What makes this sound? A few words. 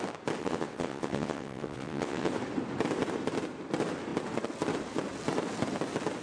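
fireworks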